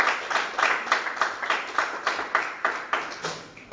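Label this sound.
applause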